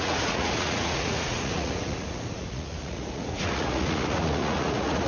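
Ocean surf washing onto a beach: a steady wash of noise that eases off around the middle and swells again about three and a half seconds in.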